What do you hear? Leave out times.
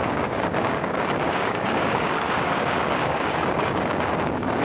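Wind rushing over the microphone of a motorcycle riding along a road, with the bike's running and tyre noise underneath.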